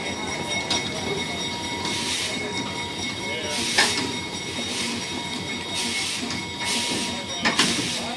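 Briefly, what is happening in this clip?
Diesel switcher locomotive and wooden passenger coaches rolling slowly past.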